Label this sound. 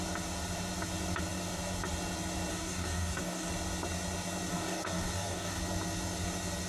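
ambient noise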